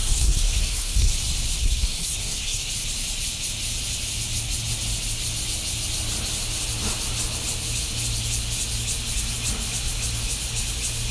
Fugang, Yangmei City, Taoyuan County - Hot noon
In a disused factory, Cicadas., Train traveling through, Distant thunder hit, Sony PCM D50 + Soundman OKM II
Taoyuan County, Taiwan, 14 August 2013